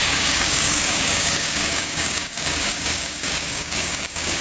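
Ground mustard, garlic and onion paste sizzling as it fries in oil in a kadai on a gas stove: a steady hiss with a few brief dips.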